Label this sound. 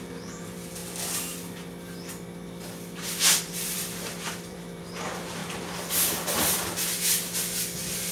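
scrubbing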